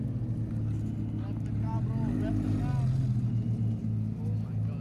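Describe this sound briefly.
Lamborghini supercar engines idling with a loud, steady drone.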